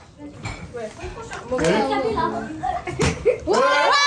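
Plastic water bottle tossed and landing with a sharp smack on a wooden floor about three seconds in. An excited voice rises into a high shout right after it, near the end, over murmured chatter.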